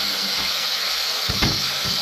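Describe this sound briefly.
Chicken livers deep-frying in peanut oil in an enamelled cast-iron Dutch oven: a steady, even sizzle of vigorously bubbling oil, which the cook says was too hot.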